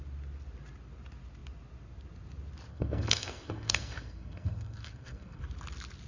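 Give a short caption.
Soft slime being stretched, folded and squeezed by hand, making sharp popping and crackling sounds in clusters.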